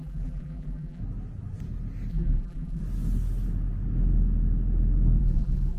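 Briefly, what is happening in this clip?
Steady low rumble of a canal tour boat under way: its motor running.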